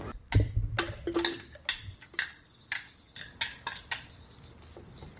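Light, irregular clinks and knocks of hard objects, about a dozen short strikes spread over a few seconds.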